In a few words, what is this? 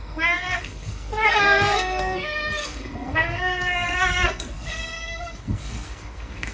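cat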